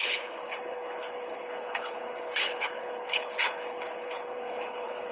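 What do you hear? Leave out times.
Plastic spatula scraping and tapping on a nonstick frying pan and a disposable plate as scrambled egg whites are scooped out. It comes as a string of short, separate scrapes and clicks over a faint steady hum.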